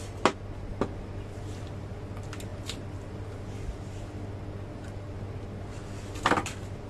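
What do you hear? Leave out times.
Steady low electrical hum from the switched-on refrigeration test bench, while the controller's start delay holds the compressor off.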